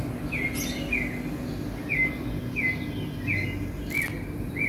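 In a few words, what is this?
bird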